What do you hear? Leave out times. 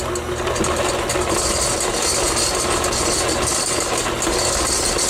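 Electric hand mixer running.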